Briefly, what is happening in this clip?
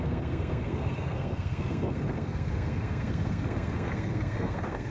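Steady low rumble of wind and engine noise while riding a motorbike through traffic.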